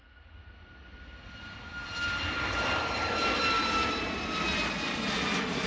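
Boeing 737 MAX's CFM LEAP-1B jet engines at takeoff thrust during the climb-out, a dense jet noise that grows louder and jumps up about two seconds in as the aircraft passes closest, then holds. A high whine over it slowly falls in pitch as the jet goes by.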